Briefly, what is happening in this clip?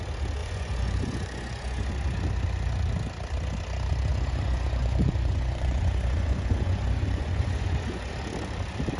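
Eicher 480 4WD tractor's diesel engine running under load while driving a rotavator through wet paddy mud.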